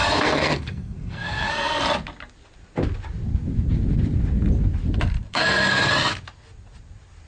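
Cordless drill/driver whining in three short bursts of about a second each, at the start, about one and a half seconds in and about five and a half seconds in, backing screws out of the old wooden structure, with low rumbling handling noise in between.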